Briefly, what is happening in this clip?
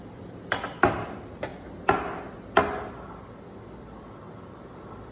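Metal milk pitcher of steamed milk knocked down hard on the counter, sharp knocks that each ring briefly.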